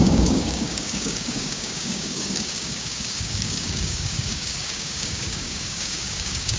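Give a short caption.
Thunderstorm with steady rain.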